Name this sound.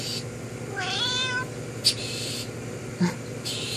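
cat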